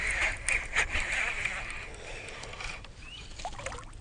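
Baitcasting reel being cranked to bring in a hooked bass, a steady whirring that fades out about two seconds in, with a few sharp clicks or knocks in the first second and a half.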